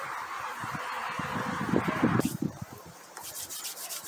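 A steady hiss that cuts off abruptly a little over halfway through, followed near the end by hands being rubbed together in a run of quick, short scraping strokes.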